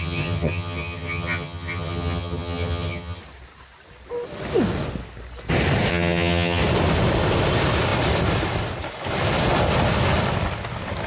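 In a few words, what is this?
palm fronds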